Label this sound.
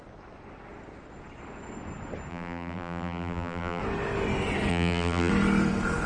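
motorcycle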